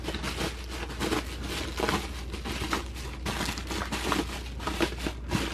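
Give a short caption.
Plastic bubble wrap crinkling and rustling as it is unwrapped by hand, with many irregular crackles throughout.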